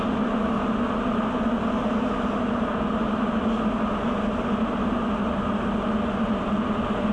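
Rubber-tyred Sapporo subway train running steadily through the tunnel, heard from inside the car: a continuous rumble of tyres and traction motors with a steady low hum.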